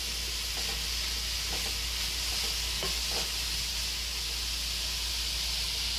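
Mushrooms and onion sizzling steadily in hot oil in a pan as they are stirred, with a few faint knocks of the utensil against the pan.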